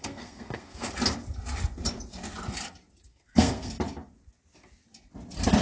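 Rusty sheet-metal door panel being pushed and shifted in a shelter doorway: irregular scraping and clanking, with a sharp knock about three and a half seconds in and a longer scrape near the end.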